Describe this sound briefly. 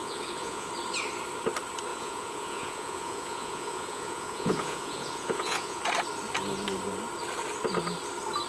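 Forest ambience.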